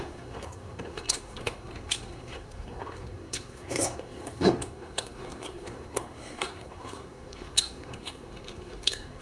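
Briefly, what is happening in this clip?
Close-miked chewing of sauce-dipped raw scallops.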